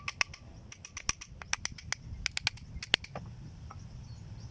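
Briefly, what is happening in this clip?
Brass pressure-washer pump-head parts being handled and set down.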